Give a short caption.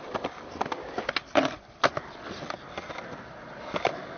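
Skateboard wheels rolling over rough concrete, a steady gritty rumble broken by frequent clacks and snaps of the board.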